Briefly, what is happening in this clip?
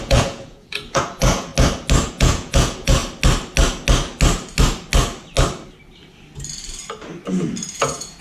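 Ball-peen hammer striking a steel pin punch, driving a roll pin out of a Toyota 1UZ-FE idle air control valve body held in a vise.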